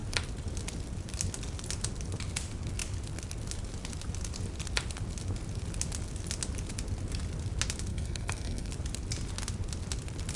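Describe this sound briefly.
Wood fire burning with irregular sharp crackles and pops over a steady low rumble of flame.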